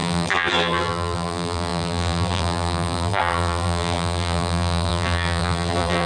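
Sharp metallic clanks of a steel wrench knocking against a steel gate post and J-bolt hinge while a hinge bolt is loosened: a quick double clank about half a second in and a single clank about three seconds in.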